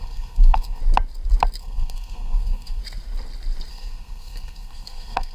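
A hooked bass splashing and thrashing at the water's surface as it is reeled in against a rocky bank, with low wind rumble on the microphone. Sharp clicks come three in quick succession about half a second in and once more near the end.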